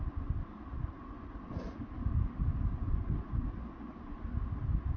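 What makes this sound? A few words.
handling noise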